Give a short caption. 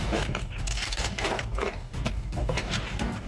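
Wooden dresser drawer pulled open and clothes rummaged through, with a run of small knocks, rattles and rustles, over a low steady rumble.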